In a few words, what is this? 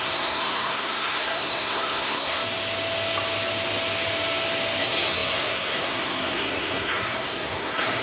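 table saw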